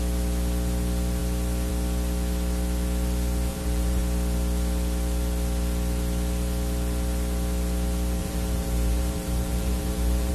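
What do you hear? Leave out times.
Steady electrical mains hum, a buzzy stack of even tones over faint hiss, unchanging throughout; no voices or singing come through.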